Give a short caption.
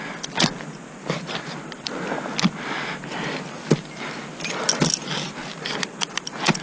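Ice tools plunging into deep snow while the climber's metal gear clinks.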